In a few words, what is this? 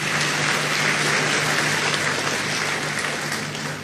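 applause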